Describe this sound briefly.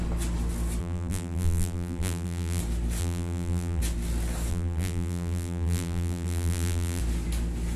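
Hands rubbing and kneading bare feet during a foot massage: soft, scattered skin-rubbing rustles and light taps over a steady low hum of room machinery.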